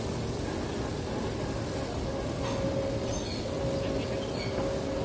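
Cement-bag loading conveyor belt running steadily, a loud machinery rumble with a steady hum that drops out briefly now and then.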